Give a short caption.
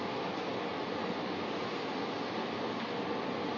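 Roland Favorit RFOB coating machine and its UV drying tunnel running together: a steady mechanical whir from the press and the dryer's cooling fans, with a thin steady high whine.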